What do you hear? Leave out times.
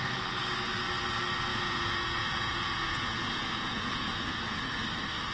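Arctic Cat snowmobile's two-stroke engine running at cruising speed, heard from on board.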